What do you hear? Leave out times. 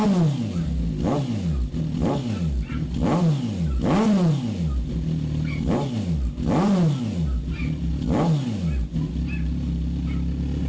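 Kawasaki Z1000's inline-four engine through an Orion muffler on its catalytic-delete stock pipe, idling steadily.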